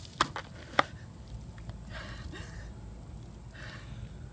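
The last of a bucket of ice water splashing down over a person onto grass, then two sharp clacks about half a second in, followed by breathy gasps and panting from the cold.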